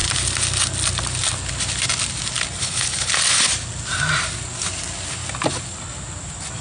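Plastic bubble-wrap bag crinkling and crackling as hands work it open and slide a phone box out, with one louder crinkle about three seconds in.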